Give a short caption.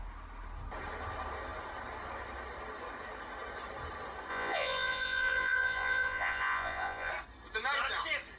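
Vine clips playing through a tablet's small speaker.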